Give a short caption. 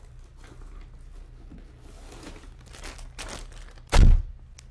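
Rustling, crinkling and knocking of a bag and clothing being handled close to the microphone.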